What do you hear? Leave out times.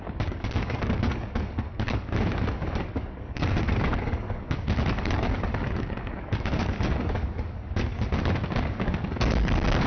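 Finale barrage of aerial firework shells bursting in rapid, overlapping bangs.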